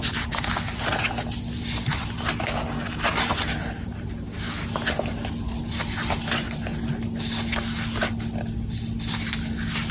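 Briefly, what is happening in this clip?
Pages of a paperback photo book being turned and smoothed by hand: paper rustling and sliding, with a few sharper page snaps. Under it runs a faint, steady low hum.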